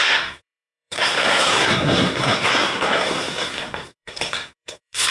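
Pine pellets poured from a measuring cup into a plastic litter pan, a dry rattling hiss, in short bursts. In between, the cup is scooped into the plastic bag of pellets with rustling and crunching. A second pour comes near the end.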